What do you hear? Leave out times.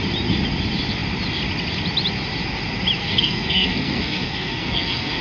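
Bush soundscape: many small birds chirping and calling over a steady high hiss.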